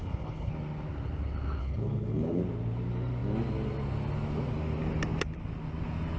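Yamaha MT motorcycle engine running under way, pulling at low revs at first, then accelerating in a few rising steps through the gears from about two seconds in, with another rise near the end. A brief sharp click a little after five seconds.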